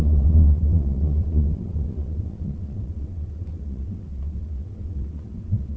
Sound effects > Natural elements and explosions
Close thunder with deep rumble
Recorded on the 14th of June 2025
rain, weather, storm, rumble, thunder, thunderstorm, lightning